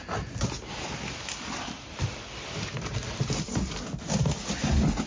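Cardboard box flaps and bubble wrap rustling and scraping under the hands during unpacking, with a few soft knocks near the end.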